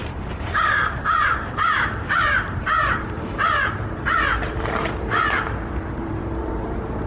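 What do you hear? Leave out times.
A crow cawing.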